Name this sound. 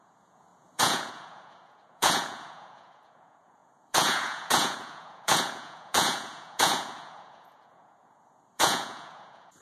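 rifle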